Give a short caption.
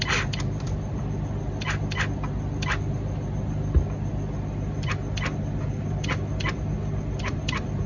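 A screwdriver clicking as it drives the screws that hold the extension side plates to an ASI BAC8000 motor controller.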